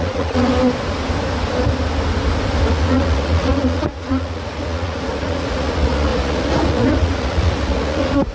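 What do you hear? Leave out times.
A swarm of disturbed Cape honeybees buzzing loudly and steadily around an open wild colony as its comb is pulled away.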